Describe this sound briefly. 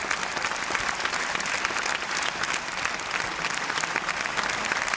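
Audience applauding steadily: dense, even clapping that holds at the same level throughout.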